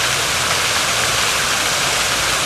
Auditorium, Lyon, France - Fountain - Fontaine
Tech Note : Sony PCM-M10 internal microphones.